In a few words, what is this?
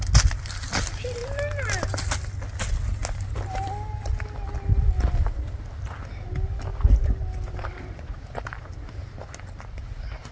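voice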